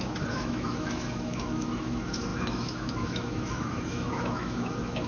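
Hot oil sizzling steadily in an electric deep fryer, with a basket of fried chicken wings draining above it.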